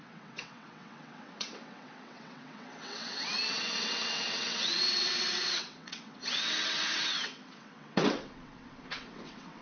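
Cordless drill running into 1.5-inch PVC pipe to fasten a rubber rod holder: a few light clicks, then two runs of motor whine, each rising in pitch as it spins up, the first about three seconds long and the second about one. A sharp knock follows near the end.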